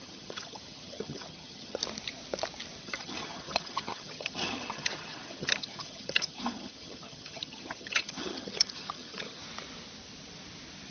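Dog licking another dog's face and mouth: faint, irregular wet smacks and tongue clicks.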